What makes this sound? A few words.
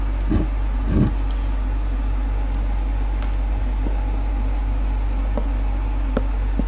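motor handling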